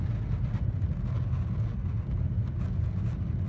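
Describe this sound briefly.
Jet airliner's turbofan engines at takeoff power during the takeoff roll, heard from inside the cabin as a loud, steady low rumble.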